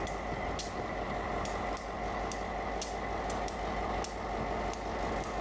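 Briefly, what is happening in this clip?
Diesel locomotives at a grade crossing: first a GP9rm switcher's engine running nearby.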